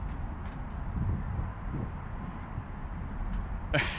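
Steady outdoor background noise in a parking lot: a low rumble with a faint hiss and no distinct events.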